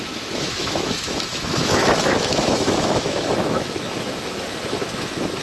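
Wind rushing over the microphone of a camera on a moving road bicycle, a steady noise that rises and falls in level.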